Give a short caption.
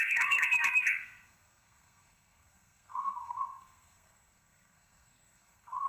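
Zebra dove (perkutut) cooing.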